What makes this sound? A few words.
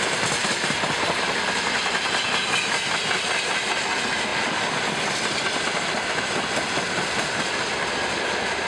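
freight train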